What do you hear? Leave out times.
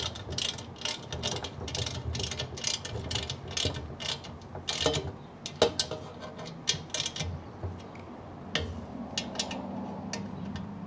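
Hand ratchet clicking in quick runs of strokes while the new front fender's mounting bolts are tightened onto the motorcycle's fork legs.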